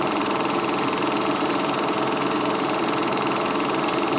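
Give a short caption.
Film projector running with a steady mechanical whirr.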